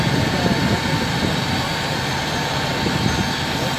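Fire engine's engine running steadily to drive its water pump, a constant mechanical drone with a thin steady whine over it. Faint voices come and go over the noise.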